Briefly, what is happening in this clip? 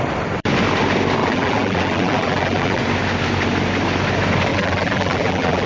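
CH-53 heavy-lift helicopter's rotor and turbines running steadily while it hovers and flies with a slung load, with wind buffeting the microphone.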